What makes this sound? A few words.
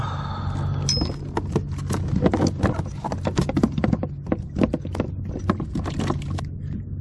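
fishing tackle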